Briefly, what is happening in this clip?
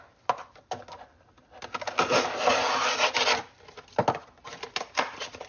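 A sharpened kitchen knife slicing through a thin cardboard box.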